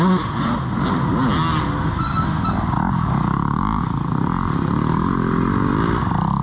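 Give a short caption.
Dirt bike engines revving, the pitch rising and falling again and again as the throttle opens and closes.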